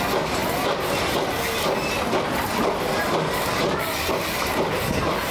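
Steam-hauled train behind a South African Railways Class 15F locomotive, heard from one of its coaches while moving: wheels clicking over the rails under a steady hiss, with now and then a short squeal.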